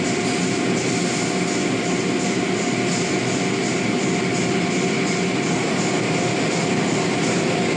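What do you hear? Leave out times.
Automatic car wash machinery running with a steady drone and a faint regular pulsing.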